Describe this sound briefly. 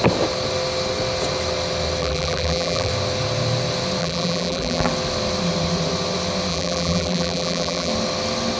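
Small 12-volt cooling fan inside the RC tank's hull running with a steady hum, under a lower drone that slowly wavers up and down in pitch.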